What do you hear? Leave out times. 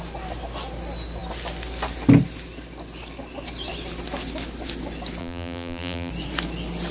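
Domestic hens clucking softly a few times.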